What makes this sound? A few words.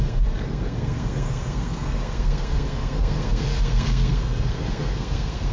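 motorcycle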